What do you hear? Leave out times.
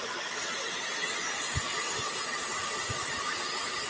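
Steady background hiss with a few faint, soft knocks.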